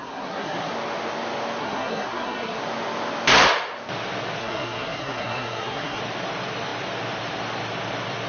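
Two shots from an over-and-under shotgun, one right at the start and one about three seconds in, each a loud, sudden bang. Between and after them a steady noisy background with a faint hum, which cuts off abruptly near the end.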